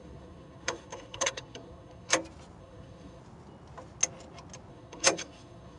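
Scattered sharp metal clicks and clinks of wrenches on a harmonic balancer installer tool as the puller body is tightened, pressing a crankshaft vibration damper onto the crank. About seven irregular clicks, the loudest about two seconds in and near the end.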